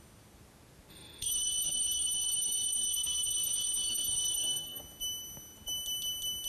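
Navien NCB700 boiler control panel beeping as its down-arrow key is held: a rapid run of key beeps for about three seconds starting a second in, then a single beep, then steady beeps about four a second, each beep marking a step down in the central heating output setting.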